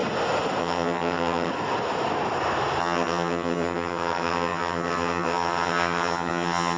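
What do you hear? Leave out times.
Ryanair Boeing 737's twin jet engines running at taxi power as the airliner taxis past: a steady high whine over a broad rush and deep rumble.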